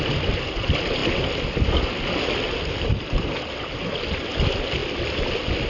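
Water rushing and splashing along the hull of a Merit 25 sailboat moving fast under sail, mixed with wind rumbling on the microphone.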